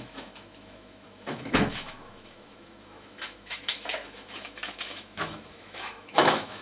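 Refrigerator door opened and later shut, with scattered light knocks of kitchen handling in between; the loudest knocks come about one and a half seconds in and near the end.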